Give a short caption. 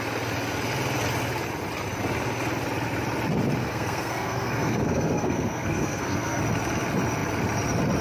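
Motorcycle engine running at a steady cruise, with wind rushing over the microphone in gusts while riding a rough, broken-asphalt road.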